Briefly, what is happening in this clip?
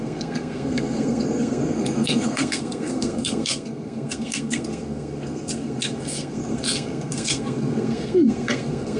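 Close-up eating sounds: many small mouth clicks and smacks from chewing rice, fried egg and fried tofu eaten by hand, and fingers working food against a stainless steel bowl, over a steady low hum.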